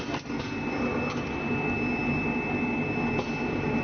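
Screen printing machine running in a workshop: a steady high-pitched whine under a low hum, with four sharp clicks, three in the first second and a half and one near the end.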